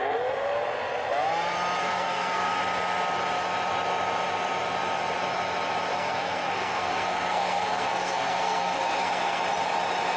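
Hair dryer switched on: its motor whine rises in pitch in two steps over the first two seconds, then runs at a steady pitch over an even rush of air.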